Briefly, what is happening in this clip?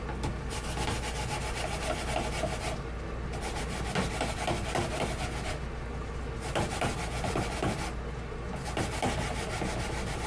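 Hard plastic toy kitchen pieces being handled and moved on a foam play mat: rubbing and scraping of plastic.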